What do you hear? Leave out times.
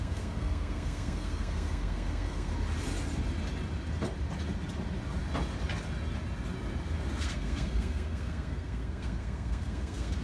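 Refrigerated boxcars of a freight train rolling past: a steady low rumble of steel wheels on rail.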